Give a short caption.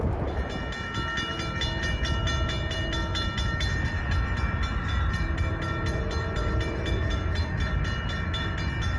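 Approaching NJ Transit train's horn sounding a series of blasts, about long, long, short, long, like a grade-crossing signal, over a fast, even ticking.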